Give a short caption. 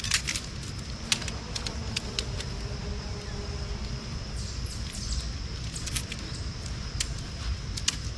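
Shock-corded tent pole sections clicking and clacking against each other as a one-piece hub pole frame is unfolded and its sections snapped together.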